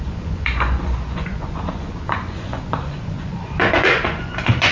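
Several light clicks, then a louder clatter of small hard objects being handled and set down, about three and a half seconds in.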